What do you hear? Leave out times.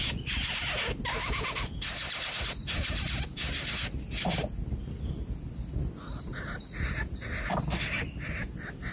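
Insects droning steadily at a high pitch.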